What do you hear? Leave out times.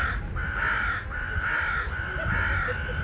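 A crow cawing repeatedly.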